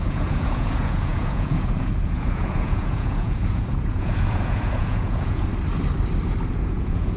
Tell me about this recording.
Norway, Oslo, Bygdoy, Sea, Waves, binaural